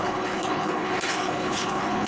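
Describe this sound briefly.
Small objects knocking and tapping against a desk and the floor as a cat swats them off, in a few sharp knocks.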